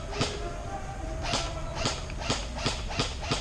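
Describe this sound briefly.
Airsoft M4-style rifle firing single shots, each a sharp crack.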